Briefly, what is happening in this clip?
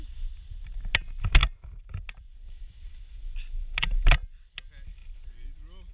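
Wind buffeting the camera microphone as a tandem paraglider comes in low to land.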